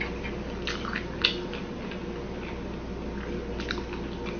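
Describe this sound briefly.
A person chewing a mouthful of poutine, fries in gravy with cheese, close to the microphone: faint, scattered short clicks and smacks of the mouth.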